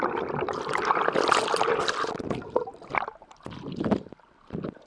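Water splashing and churning close to an action camera's microphone. The sound is dense at first, thins into a few separate splashes, and cuts off suddenly near the end.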